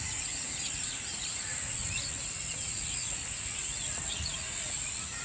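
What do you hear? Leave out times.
Rural field ambience: many small birds chirping and calling, with a few arching calls, over a steady high-pitched insect drone and a low wind rumble on the microphone.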